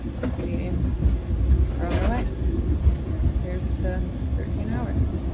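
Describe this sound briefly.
Low, steady rumble inside an Amtrak passenger car, with faint voices of other passengers now and then.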